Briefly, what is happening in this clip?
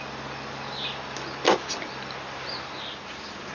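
Kitchen knife cutting small green limes on a wooden cutting board.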